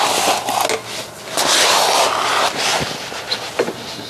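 Rustling and scraping of a person shifting on a cardboard sheet on the floor, with a few light knocks.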